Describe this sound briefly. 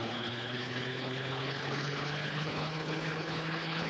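Triumph Tiger Sport 660 motorcycle's inline three-cylinder engine running under way over a steady rush of noise.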